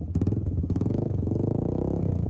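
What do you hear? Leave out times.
Yamaha XTZ 125's single-cylinder four-stroke engine revved with repeated throttle blips while standing still, each rising in pitch and falling back.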